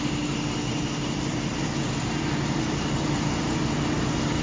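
KTMB diesel locomotive idling: a steady low engine drone with a held hum.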